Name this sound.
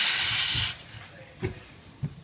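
steam wand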